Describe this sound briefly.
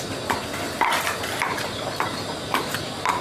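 Wooden pestle pounding fish paste in a stone mortar.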